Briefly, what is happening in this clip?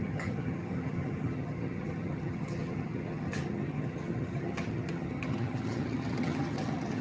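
Steady low hum with a few faint, sharp clicks.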